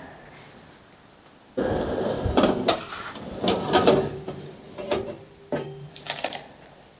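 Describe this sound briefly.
A small electric oven's door opened and its wire rack handled: a few light clicks.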